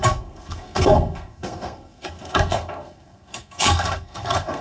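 A round wooden roof beam being worked into a hole in a masonry wall: a string of knocks and scraping clunks, the loudest about a second in.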